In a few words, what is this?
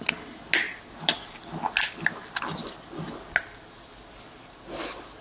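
box mod door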